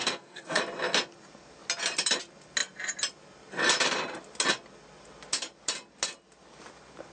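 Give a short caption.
Clinking, knocking and scraping of small objects being handled by hand.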